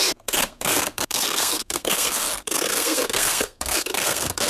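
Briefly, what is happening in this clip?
Tape being pulled off a roll in a run of loud tearing pulls, some long and some short, with brief breaks between them.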